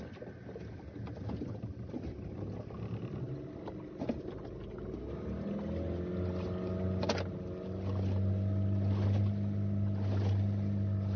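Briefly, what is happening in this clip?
Small 15 hp outboard motor driving a boat.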